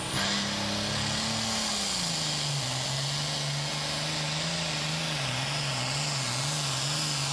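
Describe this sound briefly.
Super farm class pulling tractor's turbocharged diesel at full throttle under the sled's load.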